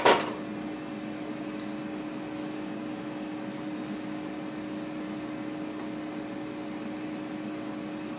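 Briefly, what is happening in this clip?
Steady hum of a Ninja air fryer's fan running.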